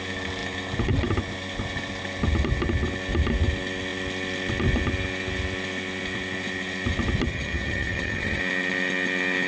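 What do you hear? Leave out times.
Electric vacuum pump running steadily, a hum with a high whine, as it pumps the air out of a bell jar.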